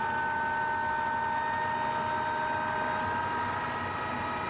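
LG direct-drive washing-machine motor belt-driving a permanent-magnet generator, running steadily with a high, even whine whose pitch sinks slightly over a few seconds.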